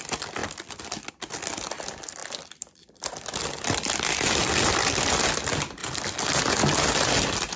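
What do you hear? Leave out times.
Scattered light rustles.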